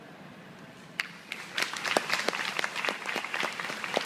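Audience applauding the end of a choral piece: a brief hush, then a few scattered claps about a second in that swell quickly into full, steady applause.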